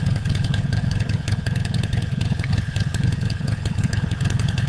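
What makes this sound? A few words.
motorcycle engine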